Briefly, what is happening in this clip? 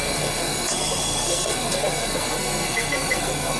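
Steady low hum and hiss of room background.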